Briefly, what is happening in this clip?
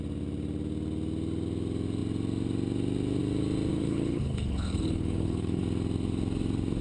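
Harley-Davidson motorcycle's V-twin engine accelerating up through the gears.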